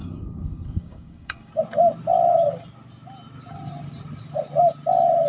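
Spotted dove cooing twice, each call two short notes followed by one longer, drawn-out coo.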